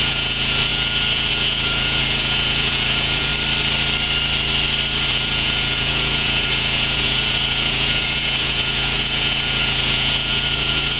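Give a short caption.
Stone-cutting chainsaw running steadily at speed while its bar cuts slowly into a stone block, with no revving up or down.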